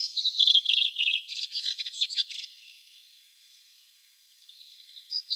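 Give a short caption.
A cow gives one moo that rises and falls in pitch.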